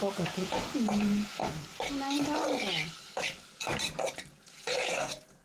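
A metal spoon stirring and scraping cooked cabbage in a metal cooking pot, with repeated irregular clinks of the spoon against the pot's side.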